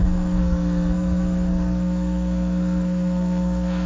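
Steady electrical mains hum on the audio feed: a constant buzz of fixed tones that does not change.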